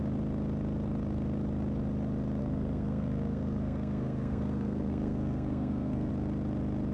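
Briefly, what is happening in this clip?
Triumph Scrambler 1200 XC's 1200 cc parallel-twin engine running at a steady engine speed while the motorcycle cruises, a loud, even exhaust note heard from the rider's seat.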